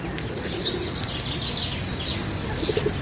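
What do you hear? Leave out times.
Feral pigeons cooing over and over in low, rolling calls, with small songbirds chirping higher above them.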